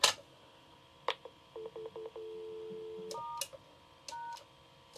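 Payphone line heard through an amplifier speaker: two clicks about a second apart, then dial tone that breaks up briefly before coming on steady. About halfway through, the dial tone stops as the star key's touch-tone sounds, followed by the pound key and, at the very end, the 6 key. This is the star-pound-six code that asks the Protel phone for the date and time of its last download.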